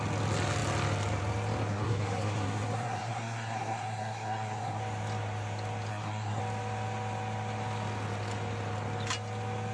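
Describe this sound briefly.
Stump grinder's engine running steadily under load as its cutter wheel grinds into a small tree stump.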